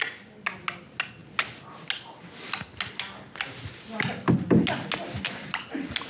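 Sharp clicks in an uneven rhythm, about two or three a second, with a brief low voice sound about four seconds in.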